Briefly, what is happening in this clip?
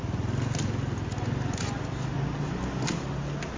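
Street traffic with a vehicle engine running nearby.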